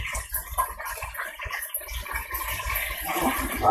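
Chicken frying in hot oil inside an electric deep fryer, a steady bubbling hiss. Near the end a fried piece of chicken is set down on paper towels.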